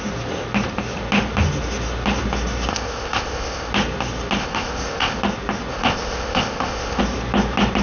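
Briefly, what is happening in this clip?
Chalk writing on a chalkboard: faint, irregular taps and short scratches as strokes of characters are written.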